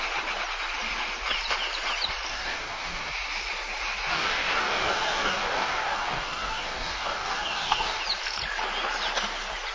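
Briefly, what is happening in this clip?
Natural bush ambience: a steady chorus of calling creatures, with many short bird chirps scattered throughout.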